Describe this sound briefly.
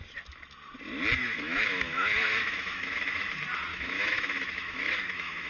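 250cc two-stroke motocross bike engine revving up and easing off again and again as the rider works the throttle along a dirt trail.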